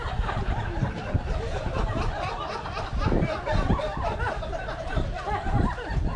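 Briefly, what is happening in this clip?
A small crowd of guests laughing and chuckling, mixed with scattered talk.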